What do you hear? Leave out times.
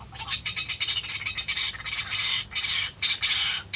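White-breasted waterhen calling: a dense, continuous run of loud repeated calls with falling notes.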